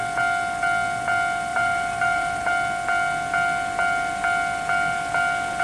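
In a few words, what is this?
crossing bell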